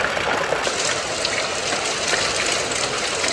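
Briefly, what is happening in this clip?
Steady rush of running water.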